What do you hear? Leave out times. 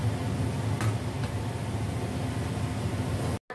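Cabbage sizzling as it is stir-fried in a stainless steel wok over a steady low hum.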